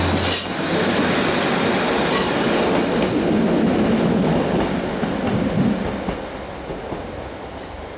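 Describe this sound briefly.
Two coupled Class 156 Super Sprinter diesel multiple units pulling away under power and running past close by, their underfloor Cummins diesel engines working over the noise of the wheels on the rails.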